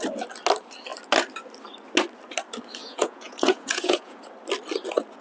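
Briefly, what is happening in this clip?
Irregular sharp clicks, taps and rustles of hands working at the cardboard and plastic packing on a new bike's frame, pulling at a rubber band that holds the wrapping.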